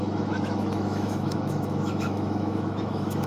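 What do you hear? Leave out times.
A boat's inboard engine running steadily, a low even drone heard from inside the wooden wheelhouse.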